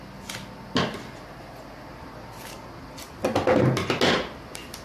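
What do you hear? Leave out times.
Double-sided tape being pulled off its roll and handled.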